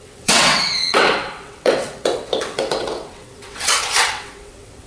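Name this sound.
toy dart blaster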